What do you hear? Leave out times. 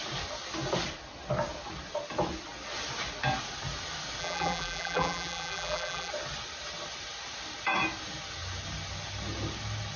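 A metal spoon stirring chopped vegetables sautéing in a little oil in a stainless steel pan: scattered clinks and scrapes against the pan.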